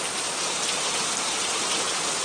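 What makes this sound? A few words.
rain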